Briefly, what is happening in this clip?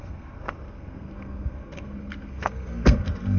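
Boot lid of a BMW 320i saloon being shut.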